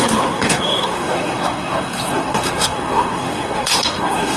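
A few light clicks, then about four seconds in one sharp metal clank with a short ring: a large aluminium pot holding a wire stand being set down on the stove.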